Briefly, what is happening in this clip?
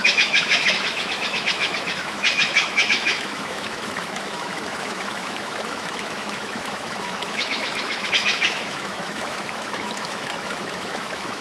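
Wildlife ambience.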